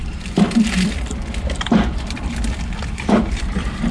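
Drinking soda through a straw: three soft swallows about a second and a half apart, with a few crinkles of a foil burger wrapper over a low steady hum.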